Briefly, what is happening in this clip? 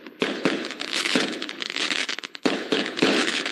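Fireworks going off.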